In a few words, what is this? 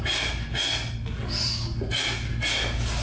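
breathing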